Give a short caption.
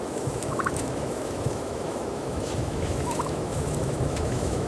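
Wild turkey calling.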